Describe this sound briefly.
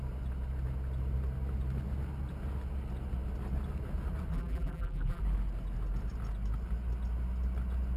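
A truck's engine running at low speed, heard from inside the cab as it drives slowly over sand: a steady low rumble.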